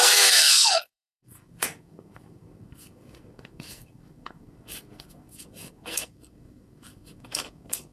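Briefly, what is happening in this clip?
Makita 18 V cordless drill motor running at different trigger speeds.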